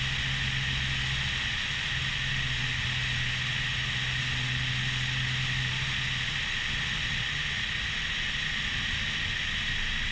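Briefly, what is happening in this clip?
Steady rush of wind over a camera mounted on the roof of a moving Porsche 911 Turbo S, with the low drone of its twin-turbo flat-six underneath. The engine note drops away and comes back a few times.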